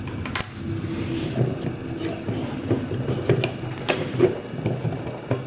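Small metal lever lock (Sargent & Greenleaf mailbox lock) being handled and turned over by hand: irregular sharp metallic clicks and light knocks, the strongest about half a second in, with soft rustle between.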